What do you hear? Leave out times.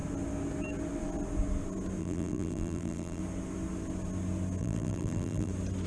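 Steady low electric hum with a faint high whine.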